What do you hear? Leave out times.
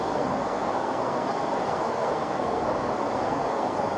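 Swift river current rushing steadily past, a continuous even rush of moving water with no breaks.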